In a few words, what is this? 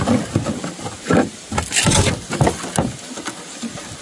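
handling noise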